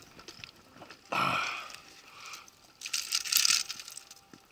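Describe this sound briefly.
A hooked pike being hoisted out of the water on the line and swung into an inflatable boat.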